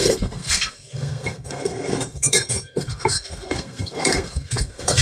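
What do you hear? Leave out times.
A metal spoon clinking and scraping against a ceramic bowl as a food mixture is stirred.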